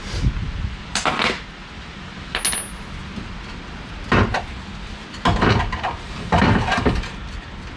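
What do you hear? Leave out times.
Scattered metallic clinks and knocks in short clusters, from tools and steel suspension parts as a front strut is worked loose and pulled out of the wheel well.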